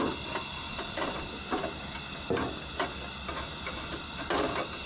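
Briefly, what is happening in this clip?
Clicks and knocks of hands handling a portable propane camp stove as a propane cylinder's regulator is fitted and the stove is readied for lighting.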